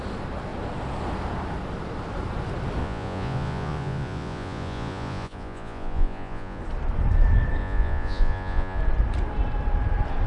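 City street traffic noise: a steady wash of passing cars and tyres on the road. About five and a half seconds in it gets louder, with a heavy low rumble and a faint steady whine.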